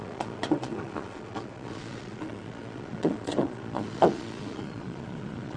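Light clicks and rustles of trading cards being handled in the hands, a few louder ones about three to four seconds in, over a steady low hum.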